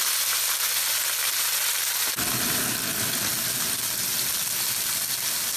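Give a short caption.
Chopped onion frying in a nonstick pan, stirred with a spatula.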